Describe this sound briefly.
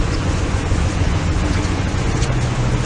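Steady low engine rumble, heard from beneath a concrete road bridge.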